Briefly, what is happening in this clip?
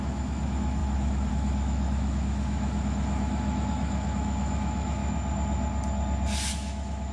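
Two EMD Geep (GP-series) diesel locomotives running as they approach at the head of a freight train.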